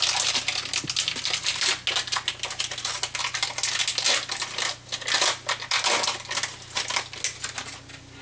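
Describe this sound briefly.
Crinkling of a foil Pokémon booster pack wrapper and trading cards clicking and rustling as they are handled.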